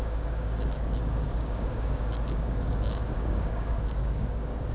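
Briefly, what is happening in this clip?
Car cabin noise while driving slowly: a steady low rumble of engine and tyres with a faint steady hum, and scattered light ticks.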